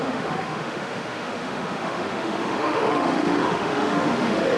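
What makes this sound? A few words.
rushing noise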